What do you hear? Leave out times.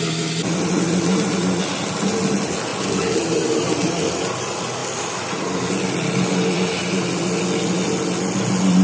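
Handheld rotary tyre buffer running with its abrasive disc pressed on the rubber inner wall of a truck tyre.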